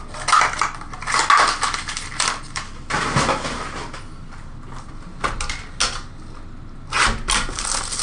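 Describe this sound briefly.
Hobby card boxes and cases handled on a glass counter: scattered sharp clicks and knocks.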